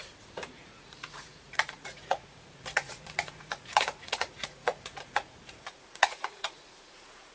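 Spoon clinking and scraping against an enamel pot in light, irregular clicks and taps as sour cream is spooned into melted cheese.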